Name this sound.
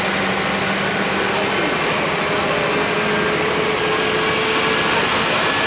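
fire engine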